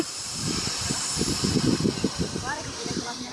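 Steady hiss of air rushing through the valve of an inflatable swim ring as it is blown up, stopping about three and a half seconds in.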